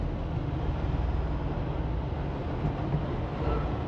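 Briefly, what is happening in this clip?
Semi truck's diesel engine running with a steady low hum, the truck idling or creeping while being maneuvered.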